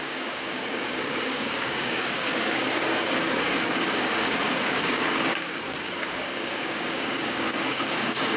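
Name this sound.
spoon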